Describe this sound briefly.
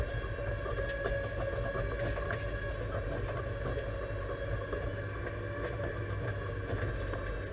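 Deutz-Fahr 5100G tractor's diesel engine running steadily, heard from inside the cab, with scattered small clicks and rattles.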